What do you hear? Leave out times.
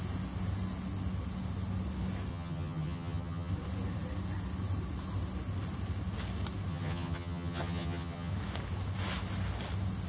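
Steady, high-pitched chorus of insects.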